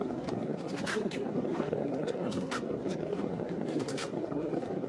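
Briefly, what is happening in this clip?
Plastering trowel scraping across a wall as a cement skim coat is spread and smoothed, in short irregular strokes, over a steady low rushing background noise.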